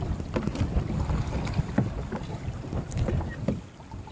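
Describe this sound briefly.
Choppy sea water lapping and splashing against plastic sit-on-top kayak hulls.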